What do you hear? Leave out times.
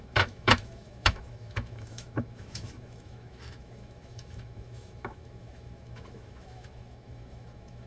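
Trading cards being handled on a table.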